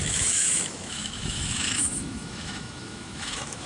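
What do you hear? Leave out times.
Losi Micro Trail Trekker 1/24-scale RC crawler's small electric motor and gearbox whining in surges as the throttle comes on and off, with the tyres scrabbling over dirt and rocks.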